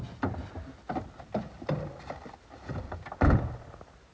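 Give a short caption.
A run of knocks and scuffs as someone climbs up into a timber truck's cab.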